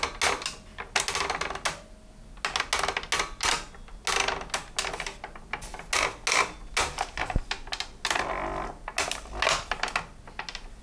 Sound effects > Objects / House appliances
squeaking of plastic desk lamp
A pinned rotating desk lamp with an articulated neck that squeaks very hard when moved. Recorded with Zoom H2.
squeaking, plastic, squeak, creak